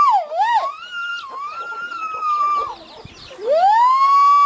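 Roosters crowing three times in succession, each crow rising quickly and then held on one long note. The first crow ends with a wavering drop, and the last one is held right up to the end.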